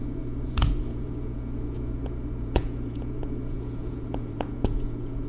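Black Leatherman Wave multitool being opened and handled: its metal handles and tools click and snap a few times, with the sharpest clicks about a half, two and a half and four and a half seconds in.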